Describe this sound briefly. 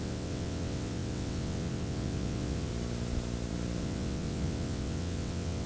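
Steady electrical hum with a constant hiss, with no other sound on the track.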